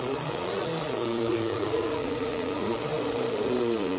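Bissell PowerForce upright vacuum cleaner running steadily on carpet, with a constant high whine over its motor hum.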